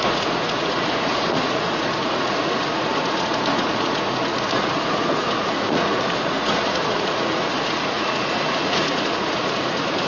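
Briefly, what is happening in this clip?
Car driving in rain on a wet road: a steady rushing of rain and tyre spray.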